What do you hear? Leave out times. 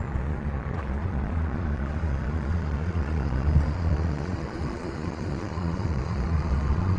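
Steady, low outdoor rumble with no distinct events.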